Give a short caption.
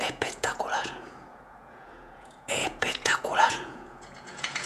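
Red cocktail being strained from a metal shaker into a glass of ice, a faint steady trickle, under two short bursts of soft, whispered speech.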